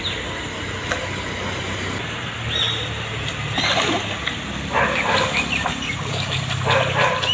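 A dog barking a few times in short bursts over the second half, with birds whistling short calls, one held briefly near the end.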